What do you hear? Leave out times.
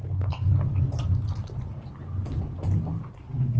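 Mutton curry and rice being eaten by hand, close to a clip-on microphone.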